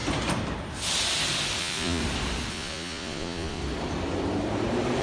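Metro train doors shutting with a couple of knocks, then a sudden loud hiss of compressed air as the train's brakes release. From about four seconds in, the traction motors start a rising whine as the 81-717/714-type train begins to pull out of the station.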